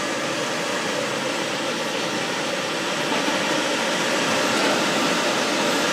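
Moving-head stage light running in automatic mode: steady cooling-fan noise with the whir of its pan and tilt motors. A single click about four and a half seconds in.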